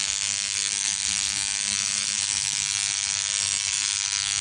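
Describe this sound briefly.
High-frequency anti-acne skincare device with a clear glass electrode, buzzing steadily.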